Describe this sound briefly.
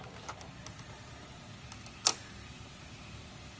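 Sharp VC-MH72 VHS VCR's tape transport changing mode: a few soft mechanical clicks.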